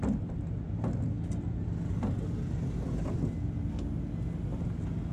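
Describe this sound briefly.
JCB 3DX backhoe loader's diesel engine running steadily as the backhoe digs and swings.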